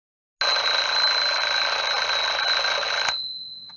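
Twin-bell mechanical alarm clock ringing, starting about half a second in. After nearly three seconds it stops abruptly as it is switched off by hand, leaving a faint ring that dies away.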